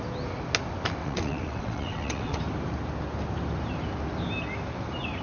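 Pileated woodpecker striking the tree trunk with its bill: three sharp knocks in quick succession about half a second in. Faint short chirps of small birds come and go over a steady low background rumble.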